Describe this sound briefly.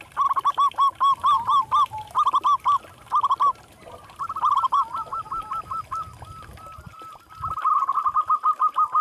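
Zebra doves (perkutut) cooing.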